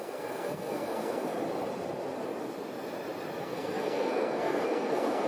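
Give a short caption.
A mixed freight train's wagons rolling past at close range: a steady rumble of steel wheels on rail that swells and eases in turns as flat, open and covered wagons go by.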